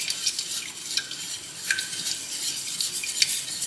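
Wire whisk whisking a thin oat-milk sauce in a stainless steel saucepan: quick, continuous scraping and clinking of the wires against the pan, with a few sharper clinks that ring briefly.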